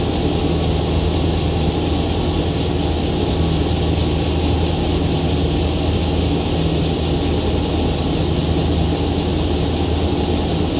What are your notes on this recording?
Air-conditioning noise, Cicadas cry, Zoom H2n MS+XY